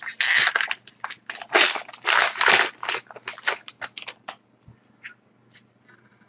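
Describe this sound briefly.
Trading-card pack wrapper being torn open and crinkled by hand.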